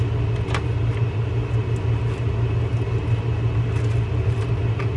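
A steady low mechanical hum, with a few faint, light clicks of small reel parts being handled.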